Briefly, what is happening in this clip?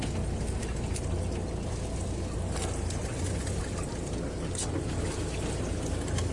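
Fishing boat's engine running steadily at idle, a low even drone, with a few faint scattered clicks.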